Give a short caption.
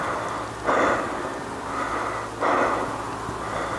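A paintball player breathing heavily close to the head-mounted camera's microphone.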